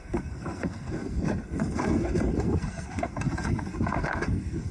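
Wooden hive frames being lifted out of a wooden Langstroth hive box, with light knocks and scrapes of wood on wood, over a low wind rumble on the microphone.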